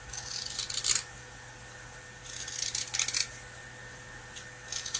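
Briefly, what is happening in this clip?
Small sharp scissors snipping through cotton fabric just under a crocheted lace edging.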